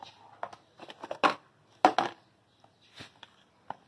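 Dog food bowls and a serving utensil knocking and scraping as portions of food are dished out: a scattered run of sharp knocks, the two loudest about a second and a half and two seconds in.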